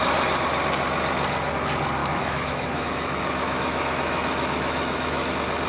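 John Deere 8235R tractor's engine running steadily, an even mechanical drone.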